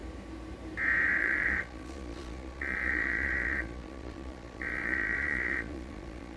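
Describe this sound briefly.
Emergency Alert System tones for a severe thunderstorm warning, played through a TV speaker. First come three short bursts of data tones.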